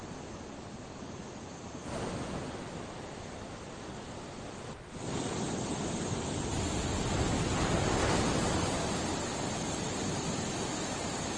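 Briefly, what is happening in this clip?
Muddy floodwater rushing and churning over a low wall, a steady rush of water.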